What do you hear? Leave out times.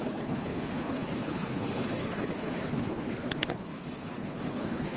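Steady outdoor city ambience.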